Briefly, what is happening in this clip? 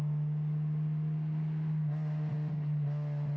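Honda Civic Si's 2.4-litre four-cylinder engine heard from inside the cabin while driving: a steady drone.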